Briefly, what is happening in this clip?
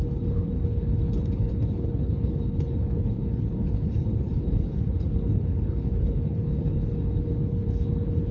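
Cabin sound of an Airbus A321neo with Pratt & Whitney PW1133G geared turbofans landing.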